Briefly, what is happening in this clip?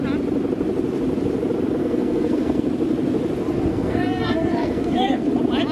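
Steady low drone of a Balinese kite's guwangan, the humming bow strung across its top, vibrating in strong wind.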